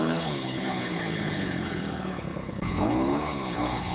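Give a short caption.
A pit bike's YX160 single-cylinder four-stroke engine being ridden under load.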